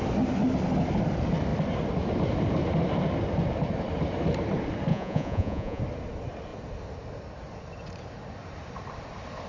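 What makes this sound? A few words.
train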